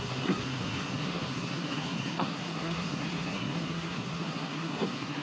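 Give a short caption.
Heavy diesel army truck engine idling.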